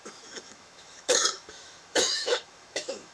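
A man coughing three times, just under a second apart, starting partway through; the last cough is weaker.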